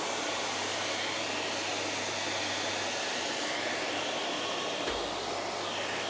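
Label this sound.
vacuum cleaner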